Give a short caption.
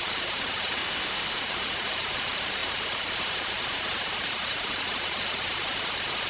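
A single continuous high-pitched sine-wave test tone at 8818 Hz, held perfectly steady at one pitch and level.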